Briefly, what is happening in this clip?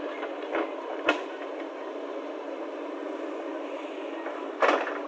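JCB 3DX backhoe loader's diesel engine running steadily as the backhoe digs.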